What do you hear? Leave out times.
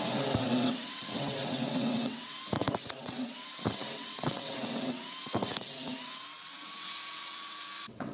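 Electric angle grinder spinning up and grinding the steel head of a hammer, its motor whine wavering as the disc bites the metal.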